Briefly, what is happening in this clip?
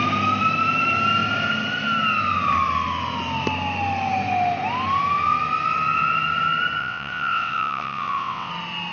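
Fire engine pulling away on an emergency call.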